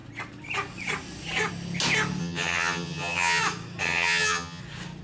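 Broiler chicken squawking loudly in a run of harsh calls as it is grabbed and pulled out of a metal cage. The calls grow louder and longer, with the biggest ones in the second half. A steady low hum runs underneath.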